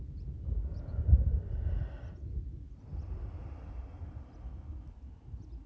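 Wind buffeting the microphone on an open hilltop: an uneven low rumble, with two longer gusts of rushing noise about a second in and again around three seconds in.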